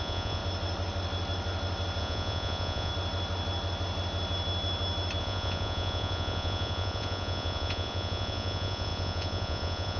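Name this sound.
diesel locomotive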